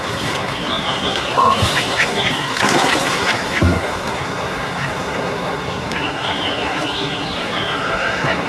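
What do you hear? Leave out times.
Mallard ducks calling in a few short spells over the faint steady wash of a shallow stream.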